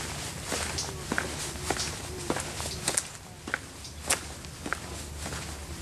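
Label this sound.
footsteps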